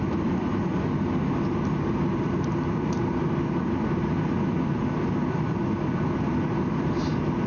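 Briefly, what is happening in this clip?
Cabin noise of a Boeing 737-800 taxiing with its CFM56 engines at idle.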